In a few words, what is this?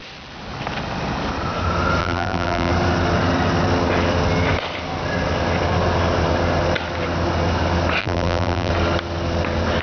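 catcher's mitt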